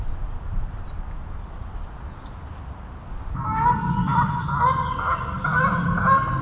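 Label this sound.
goose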